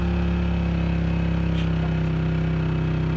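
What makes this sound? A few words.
engine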